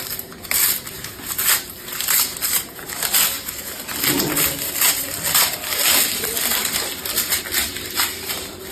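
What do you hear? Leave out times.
Paper wrapper of a gauze roll crinkling and rustling as it is handled and opened: irregular sharp crackles.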